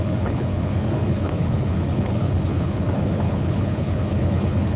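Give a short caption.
Boat engine running steadily at speed, mixed with the rush of water churned up in its wake.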